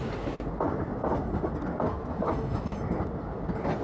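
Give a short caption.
Passenger train coaches rolling past on the next track, their wheels clicking and clanking irregularly over the rail joints over a steady rumble.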